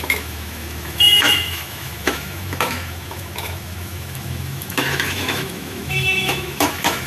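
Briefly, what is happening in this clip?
A metal spoon stirring and scraping thick carrot halwa around a pan, the mixture sizzling as ghee melts into it. There are irregular scrapes and a few short ringing clinks of the spoon against the pan.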